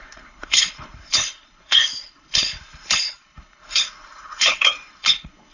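About ten sharp, ringing metal strikes at a steady hammering pace of roughly one every half second.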